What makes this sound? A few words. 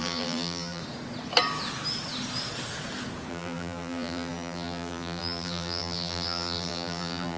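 footsteps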